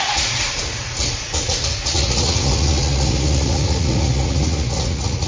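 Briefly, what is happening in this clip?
Butler Performance 505 cubic-inch Pontiac V8, fuel-injected with a billet roller cam, idling steadily, heard at the exhaust tips behind the car.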